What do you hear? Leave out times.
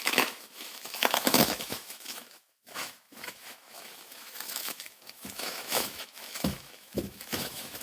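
Bubble wrap and plastic stretch wrap crinkling and tearing in irregular bursts as it is pulled off a wrapped bundle of books by hand.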